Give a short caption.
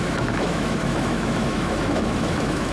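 Interior noise of a KiHa 40-series diesel railcar under way: a steady low rumble of engine and wheels on the rails, with scattered light clicks and knocks.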